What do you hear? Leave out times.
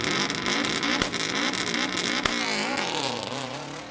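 Subaru Impreza rally car's turbocharged flat-four engine revving hard and repeatedly, with sharp bangs from the exhaust.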